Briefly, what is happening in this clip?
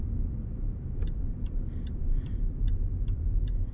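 Land Rover driving slowly, heard from inside the cab: a steady low rumble of engine and road.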